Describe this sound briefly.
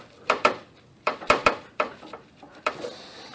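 Irregular sharp metal clinks and taps, a few with a brief ring, from steel brake line fittings and hand tools being handled at a truck's ABS pump and module.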